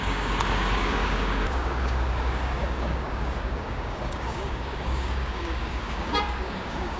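Street traffic: a car driving past, with steady road noise and low rumble, and a short horn toot near the end.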